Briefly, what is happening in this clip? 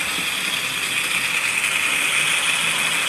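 Tri-ang TT scale 'Windsor Castle' model locomotive running round an oval of track with two coaches: a steady whirr and rattle from its electric motor, gears and wheels on the rails. It swells and fades as the train comes round the oval.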